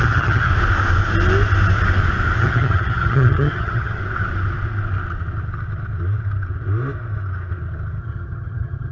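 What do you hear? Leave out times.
Snowmobile engine running steadily at speed across open ice.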